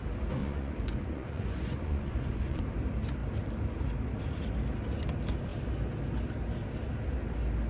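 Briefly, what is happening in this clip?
A small grey pad rubbing along the edge of a thin leather card holder, smoothing the edge. It makes a steady scratchy scraping with scattered small clicks and a low rumble of handling.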